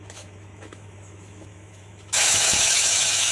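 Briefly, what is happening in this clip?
Loud sizzling hiss from a metal pot on the stove, in several stretches that each fade a little.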